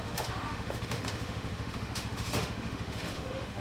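A motorbike engine running at low revs close by, a steady low rumble, with a few sharp clicks over it.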